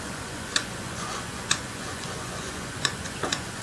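Scattered sharp clicks of a computer's pointer button over a faint hiss. There are two about a second apart, then a quicker group of clicks a little past two and a half seconds in.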